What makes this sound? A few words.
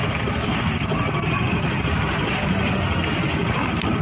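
ambient noise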